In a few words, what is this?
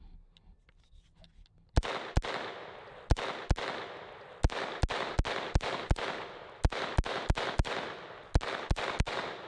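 rifle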